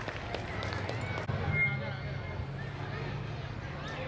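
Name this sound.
applause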